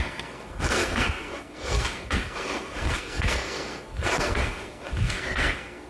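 A woman breathing hard in sharp exhales, with soft thuds of bare feet landing on a mat, about once a second, during jumping switch lunges on TRX suspension straps.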